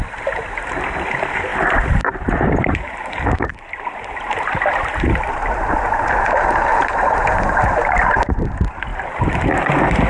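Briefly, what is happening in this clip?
Water sloshing and bubbling against a waterproof action-camera housing while snorkeling.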